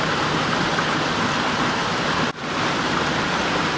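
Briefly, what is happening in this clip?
Mountain stream flowing steadily, an even wash of running water.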